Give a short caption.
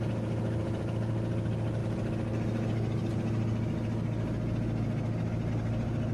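Boat engine running steadily at a constant speed.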